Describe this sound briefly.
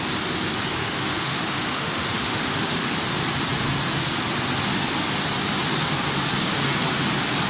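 Corn flakes processing line machinery running: a steady, even rushing noise with a faint high whine over it.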